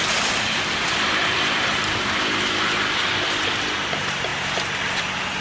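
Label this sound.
ambient noise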